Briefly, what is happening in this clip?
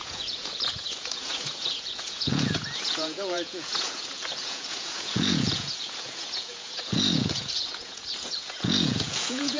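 Outdoor yard sounds: small birds chirping high and often throughout.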